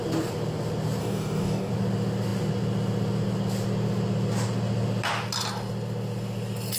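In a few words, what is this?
knife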